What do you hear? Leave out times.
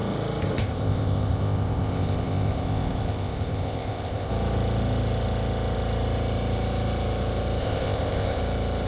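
Compact twin-tub portable washing machine running a very loud, unbalanced spin, thrown off balance by a cup and a detergent cap inside.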